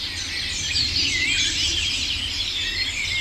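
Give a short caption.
Dawn chorus: many birds chirping and twittering densely and continuously, overlapping one another.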